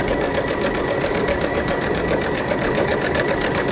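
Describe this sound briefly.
Brother domestic sewing machine stitching steadily at speed, a fast, even run of needle strokes, sewing twill tape through three layers of fabric and tape.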